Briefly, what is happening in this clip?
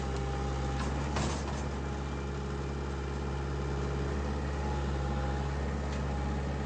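Kioti compact tractor's diesel engine running while it drives with a front-loader bucket full of logs.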